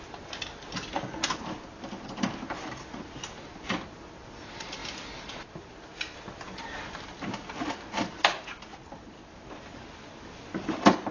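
Scattered clicks and knocks of an 8 mm driver and gloved hands working out the two screws of a snowblower's bottom cover. A louder cluster of knocks near the end as the cover is worked loose.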